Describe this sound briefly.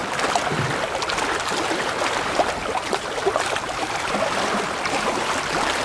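Small waves lapping and sloshing among shoreline rocks.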